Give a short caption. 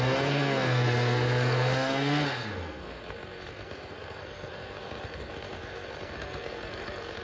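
Stihl MS880 chainsaw on a chainsaw mill running flat out in the cut.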